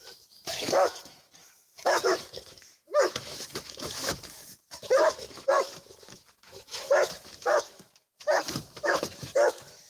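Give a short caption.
Dog barking in short volleys, over and over.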